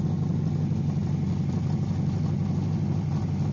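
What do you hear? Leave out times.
Chevy Nova's big-block V8 idling steadily through a new 3-inch exhaust with Wicked Flow mufflers and an H-pipe.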